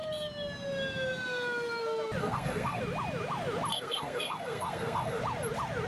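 Emergency vehicle siren. A long wail falls slowly in pitch, then about two seconds in it switches abruptly to a fast yelp, rising and falling about twice a second. Under it runs the rumble of motorcycle traffic and a crowd.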